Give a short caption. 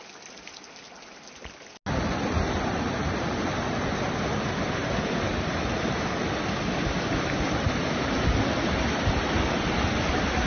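Heavy rain, in three spliced stretches.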